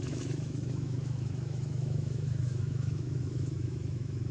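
A steady low engine hum, with faint splashing just after the start.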